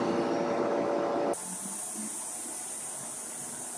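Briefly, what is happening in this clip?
SCM Tech99 CNC router working, with no voice.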